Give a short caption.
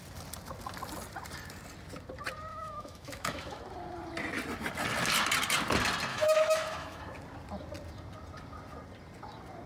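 Chickens clucking, with a few sharp metal clicks of a padlock and latch early on and several louder rattles and bangs of the wooden coop door being opened.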